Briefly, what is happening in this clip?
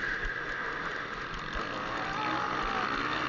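Kawasaki KX125 two-stroke motocross bike at race speed, its engine pitch rising and falling again and again as it revs through the gears.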